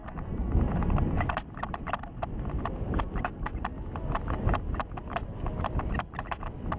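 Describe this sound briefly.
Bicycle ridden over a rough dirt track: irregular rattling clicks and knocks from the bike jolting over bumps, over a low rumble of tyres on gravel and wind on the microphone.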